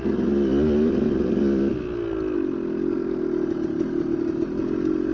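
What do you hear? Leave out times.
KTM two-stroke dirt bike engine under way on a dirt trail, its revs rising and falling as the rider works the throttle.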